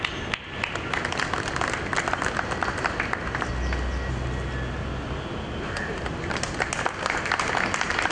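Audience applauding: a few scattered claps at first, then steady applause from about half a second in.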